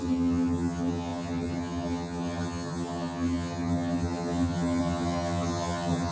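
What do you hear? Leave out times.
BinBao SLA-series slitter rewinder running on unbleached kraft paper: a steady mechanical hum with a hiss over it, slowly growing louder.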